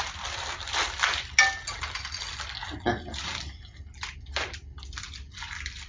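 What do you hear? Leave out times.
Clear plastic packaging bag crinkling and rustling as it is handled and opened by hand.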